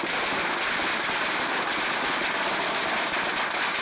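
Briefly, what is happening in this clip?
Long strings of Chinese firecrackers going off in a loud, continuous rapid crackle of bangs.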